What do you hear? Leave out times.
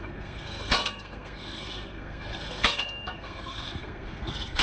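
Borewell drilling rig at work.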